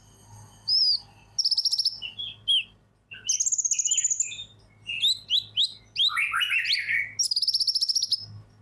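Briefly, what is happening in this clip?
Male van Hasselt's (purple-throated) sunbird, the 'kolibri ninja', singing hard.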